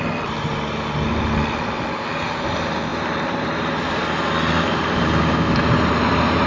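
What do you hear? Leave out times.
Kubota M6040SU tractor's diesel engine running steadily under load as it works through flooded paddy mud, with the splash and churn of mud and water.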